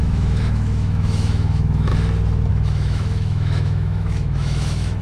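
Diesel engine idling with a steady low throb, slowly getting quieter.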